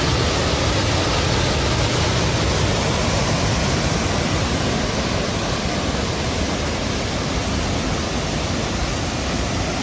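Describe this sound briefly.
Waterfall in Ausable Chasm plunging into a rock gorge: a steady, even rush of falling water.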